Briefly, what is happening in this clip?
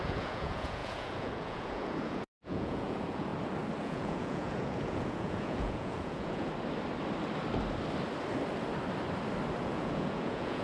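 Whitewater rapids rushing loudly around a kayak, with water splashing close by and wind buffeting the microphone.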